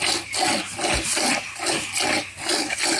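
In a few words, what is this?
hand milking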